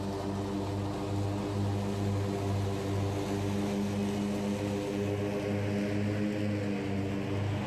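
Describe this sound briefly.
Commercial Bobcat zero-turn mower's engine running steadily at an even pitch with only small wavers.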